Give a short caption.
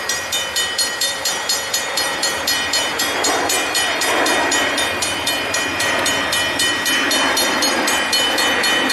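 Grade-crossing warning bell ringing in an even, repeating beat.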